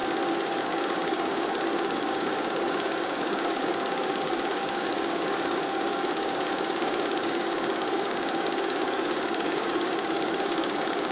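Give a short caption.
Steady mechanical whirring and clatter of a film projector running, with an even pitch that does not change.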